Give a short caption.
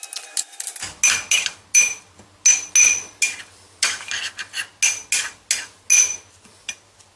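Metal teaspoon clinking and tapping against a small glazed ceramic bowl as ground spices are spooned in and mixed, with a few scattered clicks and taps.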